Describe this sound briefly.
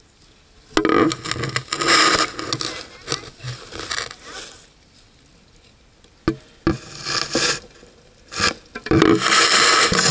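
Camera handling noise: scraping and rubbing in two long stretches.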